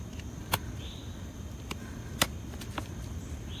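Knife blade scraping and nicking at a small wet chunk of pine fatwood: a few faint scrapes and short sharp clicks, the loudest about two and a half seconds in.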